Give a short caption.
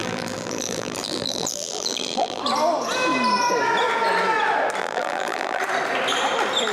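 Basketball game on a hardwood court: the ball bouncing with players running, and players and coaches calling out, all echoing in a large, mostly empty gym.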